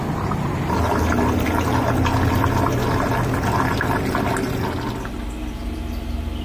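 Water trickling and splashing into a small pond, a busy run of small irregular drips and splashes that fades out about four and a half seconds in.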